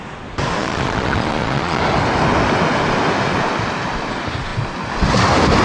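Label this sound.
wind and water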